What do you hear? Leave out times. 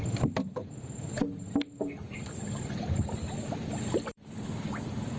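Water splashing and sloshing around a small wooden boat, with knocks and rustling as crab traps, poles and branches are handled. A high insect chirp pulses steadily under it all.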